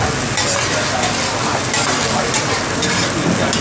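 Chopped food sizzling on a steel teppanyaki griddle while metal spatulas scrape and clack across the plate, with several sharp scraping clicks over a steady sizzle.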